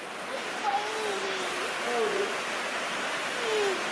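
Steady hiss of heavy rain falling on the roof overhead, growing slightly louder, with faint voices in the background.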